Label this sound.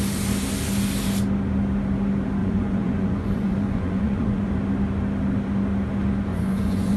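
spray gun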